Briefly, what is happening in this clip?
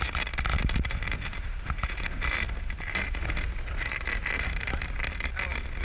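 Water rushing and splashing along the hull of a heeled sailboat under way, with wind buffeting the microphone in a low rumble.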